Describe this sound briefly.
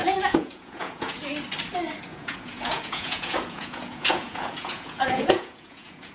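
Several huskies whining, yipping and barking, excited while waiting to be fed. The short cries bend up and down in pitch and come in bouts.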